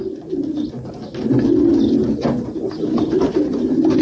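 Breeding pigeons cooing in their nest boxes, several birds at once in overlapping low coos, the courting of newly mated pairs. A few light knocks sound among them, one about halfway through.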